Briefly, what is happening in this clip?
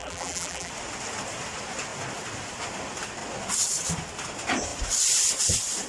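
Thin plastic bag rustling and crinkling in bursts as a hand works in it, with a few soft knocks of rambutan fruit being handled.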